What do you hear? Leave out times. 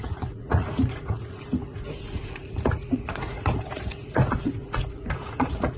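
Hand kneading raw chicken pieces in spice marinade in a steel bowl: irregular wet squelches and slaps. A faint steady hum runs underneath.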